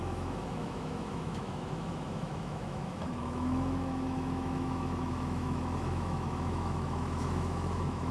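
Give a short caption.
JCB backhoe loader's diesel engine running steadily while the backhoe arm digs.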